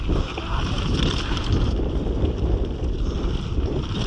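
Wind rushing over the camera microphone and the tyres rumbling and rattling over a loose dirt trail as a downhill mountain bike descends at speed. The noise is loud and steady.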